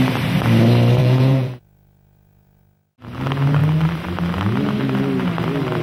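Peugeot 106 rally car engine revving and shifting as it passes, cut off about one and a half seconds in by a second and a half of silence. Then a rally car's engine approaches with revs climbing, over tyre hiss and spray from the wet road.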